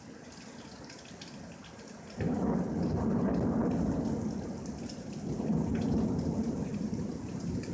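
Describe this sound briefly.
Steady rain falling.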